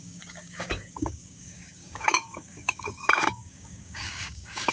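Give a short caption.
Empty glass wine bottles clinking against each other as they are shifted in a cardboard box: about eight sharp, irregular clinks, some ringing briefly.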